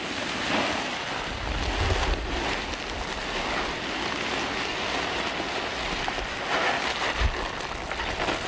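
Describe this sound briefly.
A rice-milling machine running while rice grains pour through its hopper.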